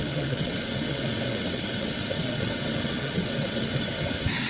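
Kaaterskill Falls' waterfall roaring, a steady, dense rushing noise with a hiss above it. The hiss changes abruptly near the end.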